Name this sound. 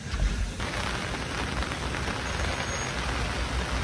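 rain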